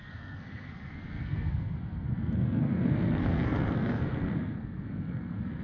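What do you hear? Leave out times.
Jet fighter engines at full power, as in a carrier catapult launch of an F-14 Tomcat.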